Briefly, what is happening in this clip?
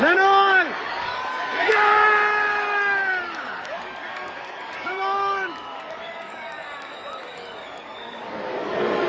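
Stadium crowd of rugby league fans: several long shouted calls from fans close by.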